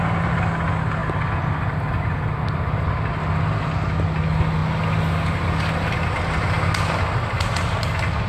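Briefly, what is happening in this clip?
A vehicle engine running steadily at a constant low hum, with no change in pace.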